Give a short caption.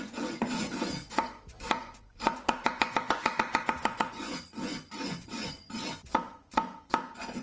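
A chef's knife chopping vegetables on a wooden cutting board.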